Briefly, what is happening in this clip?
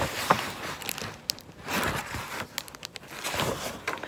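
Sheets of paper rustling and crinkling as they are handled, in a few short spells with some sharp clicks.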